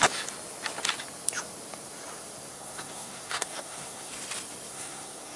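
Scattered light clicks and knocks from a gloved hand handling a freshly sanded stainless steel turbo flange, over a faint steady hiss.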